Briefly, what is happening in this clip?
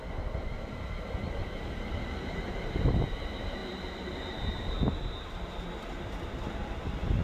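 London Midland Class 350 Desiro electric multiple unit running past along the platform: a steady rumble of wheels on rail.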